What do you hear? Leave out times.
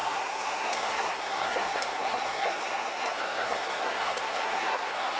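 Class 45 'Peak' diesel-electric locomotive D123 running slowly into a platform, its Sulzer twin-bank diesel engine giving a steady, loud drone with a held high note.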